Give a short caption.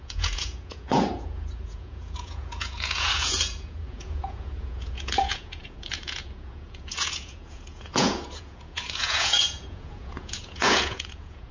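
Plastic flip-top caps of M&M's Minis tubes snapping open, with tearing of the tubes' seal wrappers and small candy-coated chocolates rattling out into a glass dish. The sharp snaps and short rustling swells come one at a time, with quiet gaps between.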